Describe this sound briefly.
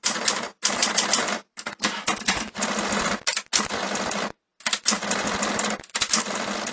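Olympia SG1 manual office typewriter being typed on: rapid key and typebar strikes in quick runs, broken by short pauses.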